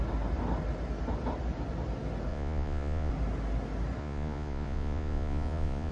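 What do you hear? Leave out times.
Steady low rumble and rail noise of a passenger train running along the track, heard aboard the moving train.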